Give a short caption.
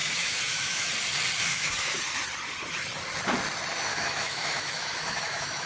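Woodworking power tool running and cutting hardwood, a steady hiss of cutting over a motor whine.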